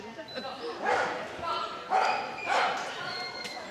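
Pembroke Welsh Corgi barking several times in quick succession.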